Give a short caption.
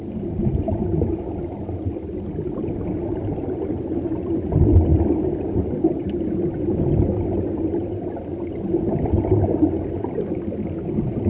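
Muffled underwater gurgle of air bubbles from scuba divers' exhaled breath, rising past the camera.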